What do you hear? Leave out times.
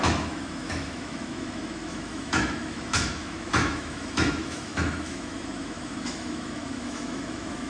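Kitchen work sounds: scattered knocks and clatter of metal trays and utensils over a steady hum.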